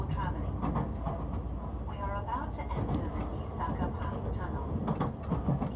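Interior running noise of a JR Central HC85 hybrid express train: a steady low rumble with a person's voice talking over it.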